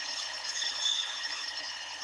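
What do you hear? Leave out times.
Sanding of the steel kunai blade (forged from a leaf spring) to a shine.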